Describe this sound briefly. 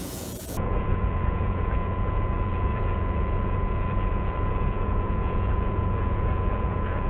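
Propane-fired mono-tube steam boiler running flat out: a steady rushing noise from the ring burner and the steam jet blasting from the coil's outlet, with a low hum and a steady high whine running through it.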